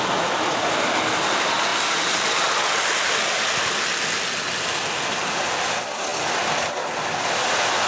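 O-gauge model train running on Lionel FasTrack, a steady, loud rushing rumble of wheels on the plastic-roadbed track, a little fuller as the cars pass close by near the middle.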